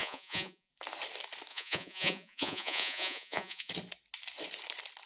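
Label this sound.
slime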